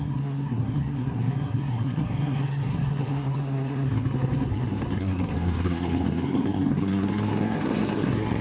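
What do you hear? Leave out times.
Monster truck engines running loud at high revs as the trucks drive on the dirt arena, the pitch holding steady.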